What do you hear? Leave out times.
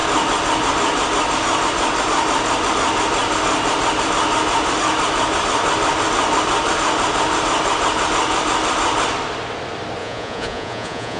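Starter motor cranking a freshly rebuilt Toyota 2AZ-FE 2.4-litre four-cylinder engine over without it firing: the crank position sensor is unplugged so the engine only turns to prime the oil system, until the oil pressure light goes out.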